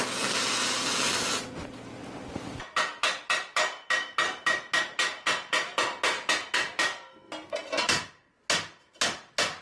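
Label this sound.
hammer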